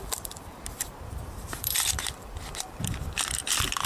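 Handling noise of a torn latex condom being worked on a Glock 17 pistol's slide: scattered small clicks and rubbing, with short scratchy stretches about two seconds in and again near the end.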